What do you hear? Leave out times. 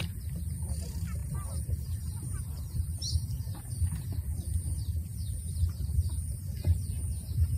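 Outdoor rural ambience: faint bird chirps over a steady low rumble.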